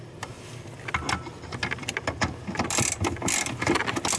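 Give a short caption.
Socket ratchet wrench clicking in quick runs with short pauses, fastening the steering shaft U-joint to the steering column shaft.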